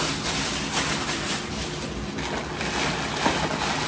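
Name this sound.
paper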